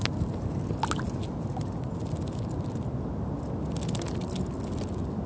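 A tit bathing in a tin can of water: faint splashing and wing flutter in short bursts.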